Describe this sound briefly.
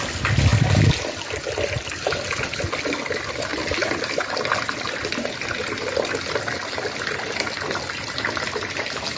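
Heavy rain falling steadily, a constant watery hiss with trickling water.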